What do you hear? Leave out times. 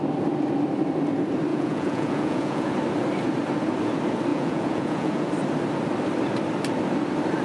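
Steady cabin noise of a Boeing 767 airliner in flight: a constant engine drone and airflow rush heard by the window over the wing.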